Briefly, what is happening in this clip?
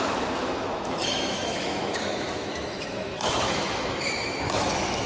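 Echoing sports-hall sound of badminton play: sharp racket hits on shuttlecocks and shoe squeaks on the court floor, several times, with indistinct voices in the background.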